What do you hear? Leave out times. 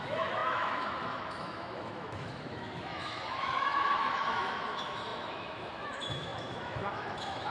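Volleyball rally in a gym: players and spectators call out and shout throughout, with a few sharp thumps of the ball being hit.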